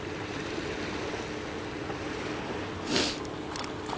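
Steady low drone of a distant motorboat engine over sea wash and wind on the rocks, with one brief noise about three seconds in.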